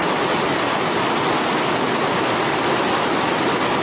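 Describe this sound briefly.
Waterfall rushing in a continuous, even roar of falling water that never changes in level or character.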